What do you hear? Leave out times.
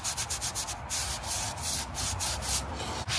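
A shop rag damp with brake cleaner rubbing across the friction lining of a drum brake shoe in quick repeated wiping strokes, cleaning grease off the shoe.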